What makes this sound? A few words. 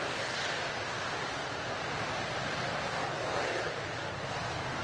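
jet engine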